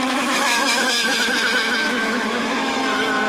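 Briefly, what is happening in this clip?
Radio-controlled racing boats running laps, several motors whining at once at slightly different pitches that waver and shift as the boats go around the course.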